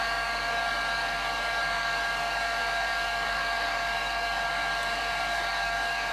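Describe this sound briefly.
Heat gun running steadily: an even rush of air with a steady whine from its fan motor.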